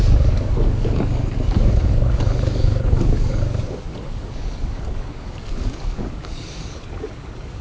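Wind buffeting the microphone on an open boat, a heavy low rumble that drops away about three and a half seconds in.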